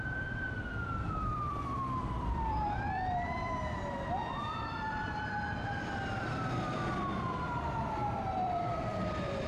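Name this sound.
fire truck siren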